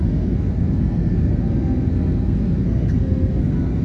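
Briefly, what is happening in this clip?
Steady low rumble of jet engines and rushing air heard inside a passenger airliner's cabin in flight.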